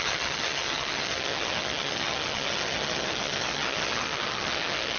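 A pack of four speedway motorcycles, 500 cc single-cylinder methanol engines, at full throttle as they race away from the start and down the straight. The sound is so loud that the microphone is overloaded, turning it into a dense, hiss-like din.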